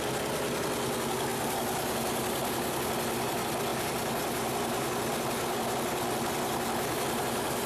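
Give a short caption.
1977 Caterpillar D8K crawler dozer's turbocharged six-cylinder diesel engine running steadily, with an even, unchanging engine note.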